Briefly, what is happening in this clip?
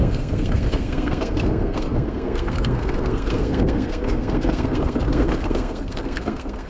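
Mountain bike riding fast down a dirt singletrack.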